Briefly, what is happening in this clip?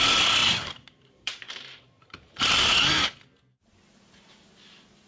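Black & Decker 12V cordless impact driver driving screws into a wooden board in about seven short bursts, the tool running on its rebuilt lithium battery pack.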